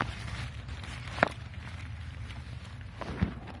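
Leaves and stems rustling as a hand moves through container-grown radish plants, with a few short sharp clicks, the loudest about one and a half seconds in, over a low steady rumble.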